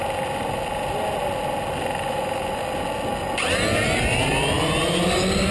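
DJI Phantom quadcopter's motors and propellers spinning at low speed on the ground, then throttling up sharply about three and a half seconds in, with a louder whine rising in pitch as it lifts off.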